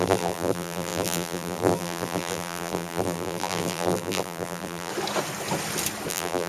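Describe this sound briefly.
Wind buffeting the microphone on a small boat at sea, with water splashing and slapping irregularly and a low steady hum underneath.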